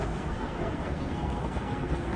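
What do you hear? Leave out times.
Miniature railway train running along its track: a steady rumble of wheels on rail with occasional sharp clicks.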